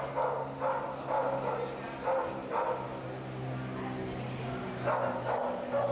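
A dog barking repeatedly in short, quick barks, in two runs with a pause of about two seconds between them, over a steady low hum.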